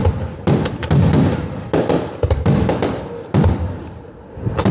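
Aerial fireworks shells bursting overhead in a quick, uneven run of about a dozen sharp bangs, each fading out in a short echo. There is a brief lull about three and a half seconds in before more bangs near the end.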